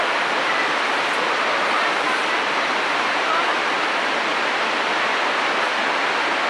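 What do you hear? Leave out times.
Steady, even rush of a waterfall's falling water.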